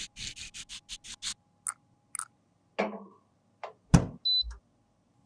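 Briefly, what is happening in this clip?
Handling and working pressed makeup powder in its compact and pan.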